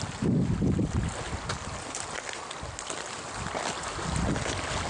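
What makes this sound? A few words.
wind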